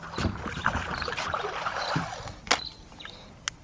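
Water splashing as an arrow-shot fish is hauled through the water on a bowfishing line to the boat, with a few sharp knocks; it dies away near the end.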